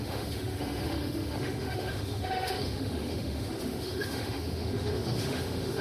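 Interior running sound of a Shinano Railway 115-series electric train between stations: a steady rumble of wheels on rail and running gear.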